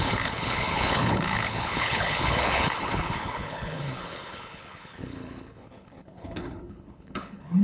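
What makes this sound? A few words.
hammer drill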